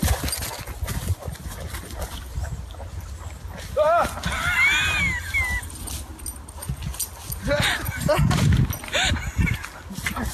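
Rustling and thudding footfalls through dry bracken under a low rumble of wind and handling on a moving camera. About four seconds in comes a high-pitched squealing cry that rises and arches, the loudest sound here, and a few shorter cries follow near the end.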